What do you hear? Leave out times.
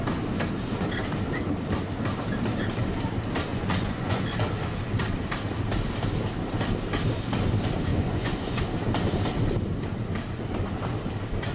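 A passenger train running along the line, heard from a carriage window: a steady rumble of wheels on rail with frequent clicks and rattles from the track and coaches.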